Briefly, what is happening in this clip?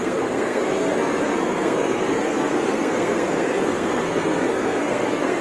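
Muddy river water pouring over low concrete weirs and churning in a walled channel, a steady, unbroken rushing.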